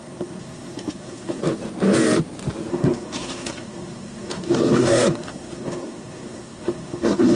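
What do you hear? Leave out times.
Cordless drill motor run in four short bursts, spinning a clamped nail to wind wire into tight spiral coils, one burst per coil.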